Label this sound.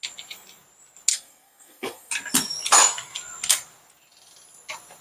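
tools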